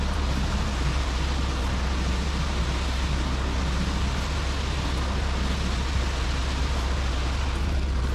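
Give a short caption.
Concrete mixer truck's diesel engine running while the truck creeps forward with its drum discharging leftover concrete down the chute, under a steady loud hiss.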